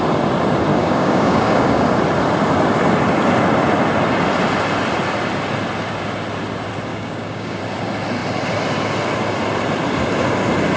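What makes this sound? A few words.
surf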